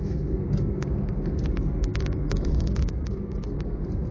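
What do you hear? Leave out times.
Steady low rumble of road and engine noise inside a moving car's cabin.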